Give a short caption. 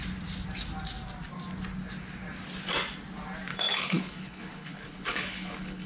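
Scattered light metallic clicks and clinks of hand tools and parts being handled on a Ducati 1198 engine during timing-belt fitting.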